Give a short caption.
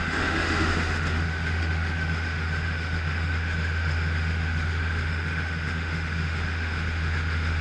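Bobcat skid-steer loader's engine running steadily while plowing snow, heard from the operator's cab: a constant low drone with a steady high whine.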